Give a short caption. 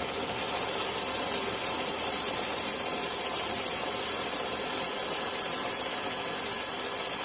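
Small belt-driven fly-cutter spindle running steadily with a hiss as it slowly cuts gear teeth in a brass disk on a watchmaker's lathe.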